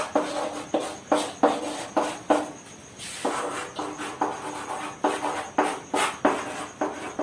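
Chalk writing on a chalkboard: an irregular run of quick taps and short scrapes as each stroke is made, with a brief lull about two and a half seconds in.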